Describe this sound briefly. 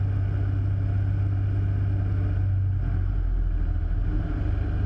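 Rotec R3600 nine-cylinder radial engine of a Hatz biplane running in flight, with wind rushing over the wing-mounted camera.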